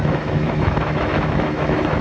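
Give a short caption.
Outboard motor of an inflatable boat running at a steady speed under way, with wind and water rushing past.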